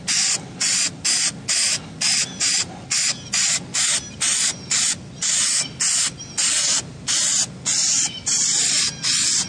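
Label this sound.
spray paint can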